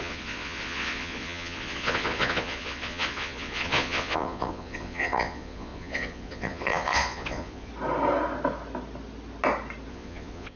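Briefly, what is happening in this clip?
KORKEN glass clip-top storage jars handled on a stone counter.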